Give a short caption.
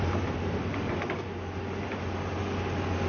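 Komatsu tracked excavator's diesel engine running steadily with a deep hum while it digs.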